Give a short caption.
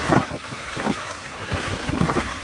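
A vehicle wading through floodwater on a road: water sloshing and splashing in irregular surges, with wind buffeting the microphone.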